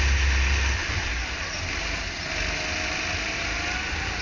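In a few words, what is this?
go-kart engine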